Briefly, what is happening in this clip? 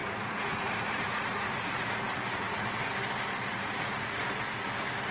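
Southern Pacific freight train's diesel locomotives running steadily, heard from a car driving alongside, mixed with the car's road and wind noise.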